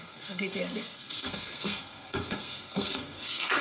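Wooden spatula scraping and stirring a thick coconut mixture in a non-stick frying pan in a series of short strokes, as sugar is added to it.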